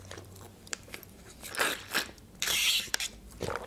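Close-miked chewing and mouth sounds of a person eating, with scattered small clicks. A louder hissing noise lasts about half a second, a little under three seconds in.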